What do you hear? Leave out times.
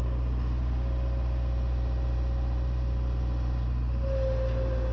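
John Deere 270 skid steer's diesel engine running steadily under the operator, heard from inside the cab.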